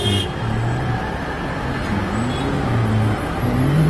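Car driving along a street, heard from inside the cabin: steady engine and tyre noise.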